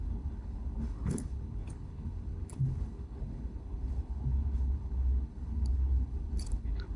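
Small, sharp metallic clicks, a few scattered ones, as steel tweezers pull driver pins from a brass lock cylinder and set them down in a pin tray.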